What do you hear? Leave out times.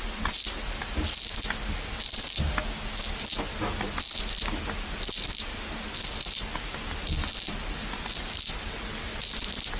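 A snail eating.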